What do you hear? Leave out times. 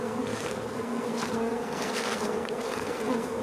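A swarm of honey bees humming steadily, a low even drone, as the shaken-down swarm crowds around and into a hive box.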